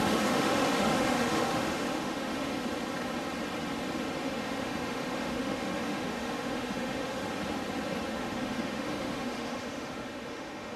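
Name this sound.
river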